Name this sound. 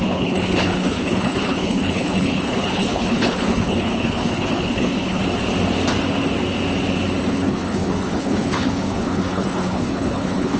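factory machine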